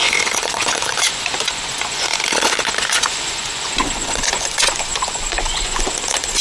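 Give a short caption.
A knife blade shaving and scraping a small piece of bamboo held in the hand.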